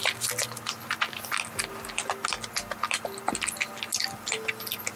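Close-up chewing of a soft, creamy matcha-and-chocolate cream-filled rice cake, with many quick wet mouth clicks and smacks.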